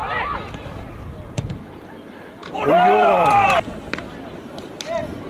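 Players' voices shouting across an open football pitch, with a sharp knock of a ball being struck about one and a half seconds in. About two and a half seconds in comes one loud man's yell lasting about a second, rising then falling in pitch: a goal-celebration shout.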